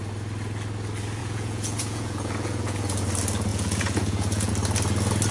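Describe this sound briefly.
ATV (quad) engine running at a steady drone, growing steadily louder as it approaches.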